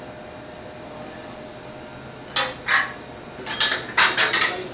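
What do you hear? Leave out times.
Metal clinking and clanking of steel hooks knocking on a hanging rack as raw ducks are hung up.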